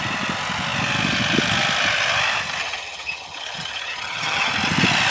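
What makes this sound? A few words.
tractor engine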